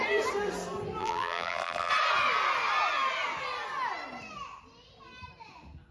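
A crowd of schoolchildren shouting and cheering together in a large hall. The noise swells to its loudest about two seconds in, then dies down near the end.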